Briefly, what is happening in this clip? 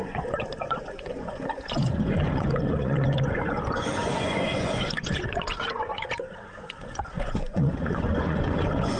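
Atomic scuba regulator breathing underwater.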